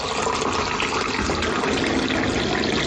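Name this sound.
water tap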